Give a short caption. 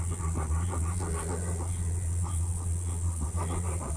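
Alaskan Malamute panting quickly and steadily, close to the microphone.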